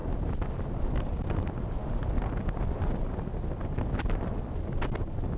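Heavy wind buffeting the microphone aboard a small open boat running fast over choppy water, with the low rush of the boat and wake underneath. Sharp knocks come now and then, more of them in the second half, as the hull slaps and bounces on the waves.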